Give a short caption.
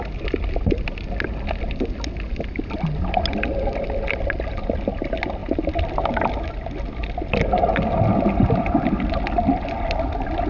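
Muffled underwater water noise picked up by a submerged camera.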